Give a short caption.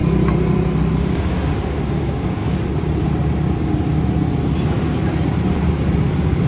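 Road traffic dominated by small motorcycle engines running, their pitch rising and falling.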